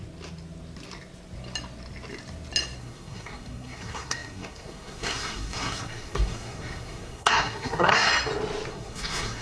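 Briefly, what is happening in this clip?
Someone eating crisp air-fried bacon.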